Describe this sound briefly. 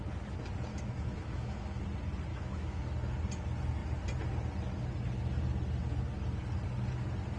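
Suzuki outboard motor on a towboat running at low speed while the boat manoeuvres in shallow water.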